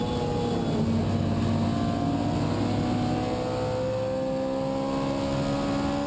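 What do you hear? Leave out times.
Opel Kadett 2.0e rally car's four-cylinder engine at full throttle, heard from inside the car.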